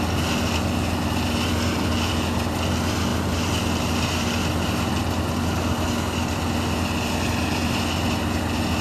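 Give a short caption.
Zmaj 170 RM combine harvester running steadily while harvesting soybeans: a continuous drone of the engine and threshing machinery.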